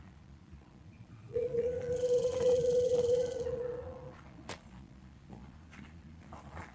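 A man humming a steady, unwavering buzz to imitate a mosquito, held for about three seconds, then a single short click.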